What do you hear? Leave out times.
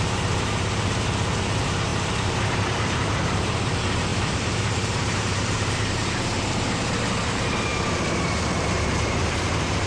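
Site concrete mixer with a skip loader, its engine running steadily at a constant loud level and driving the mixing drum.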